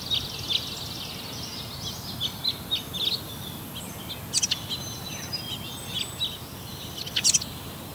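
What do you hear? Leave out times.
Small songbirds chirping: short, high chirps and twitters come in scattered clusters, over a steady faint hiss.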